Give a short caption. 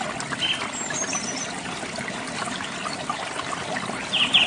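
Steady trickle of running water, with songbirds chirping over it in short clusters of quick high notes, a few rising in pitch.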